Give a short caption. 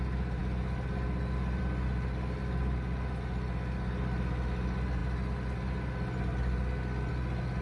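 Zetor 6211 tractor's diesel engine running steadily under load while pulling a plough through the soil.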